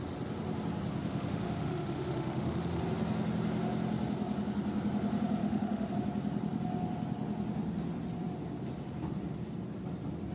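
A park mini toy train's engine running with a fast, pulsing throb as the locomotive and its passenger carriages pass close by. It grows louder to about halfway through, then eases off as the carriages roll past.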